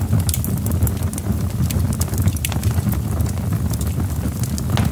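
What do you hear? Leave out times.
Melted plastic of a mini fan burning in small flames, crackling with irregular sharp pops over a steady low rumble.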